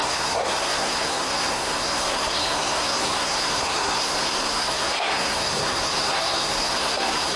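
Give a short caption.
Outdoor ambience: a steady high-pitched insect trill.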